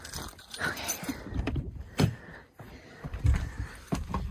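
Keys jingling and a sharp latch click about two seconds in as the entry door of a 2003 Lance 815 truck camper is unlocked and opened.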